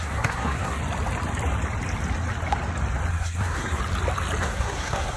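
Shallow, rocky creek water trickling and running steadily.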